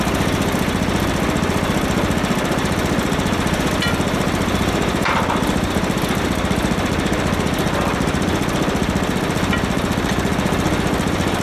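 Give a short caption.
An engine idling steadily, punctuated by a few sharp metallic clanks with a short ring.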